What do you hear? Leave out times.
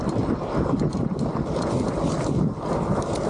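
Electric mountain bike rolling fast down a rocky trail: tyres crunching over rock with many small knocks and rattles from the bike, and wind buffeting the microphone.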